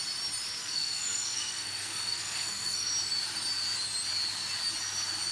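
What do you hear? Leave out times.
Water jets hissing steadily from a row of spray nozzles onto an LED high bay light fitting in a waterproof spray test, with a low steady hum underneath.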